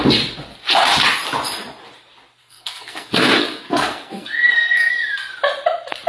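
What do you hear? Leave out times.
An animal's calls: three harsh, noisy bursts.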